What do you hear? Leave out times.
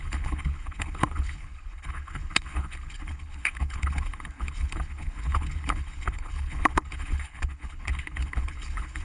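Wind buffeting the microphone of a camera riding on a mountain bike, with the bike rattling and clattering over a rocky trail.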